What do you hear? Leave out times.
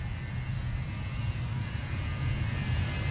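The four Honeywell LF507 turbofans of an Avro RJ100 spooling up to take-off power.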